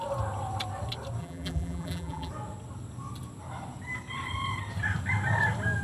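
Chickens clucking, then a rooster crows about three and a half seconds in, ending on a long held note that falls slightly. Short sharp clicks sound close by throughout.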